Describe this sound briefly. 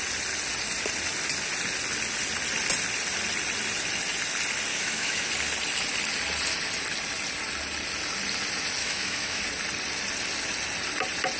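Chicken stew ingredients sizzling steadily over a wood fire.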